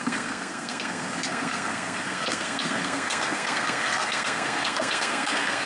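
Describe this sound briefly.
Hornby Q6 model steam locomotive and its wagons running on OO-gauge model railway track.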